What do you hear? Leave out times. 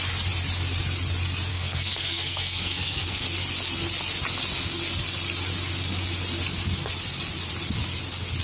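Pomfret fish shallow-frying in oil on a flat iron tawa, sizzling steadily.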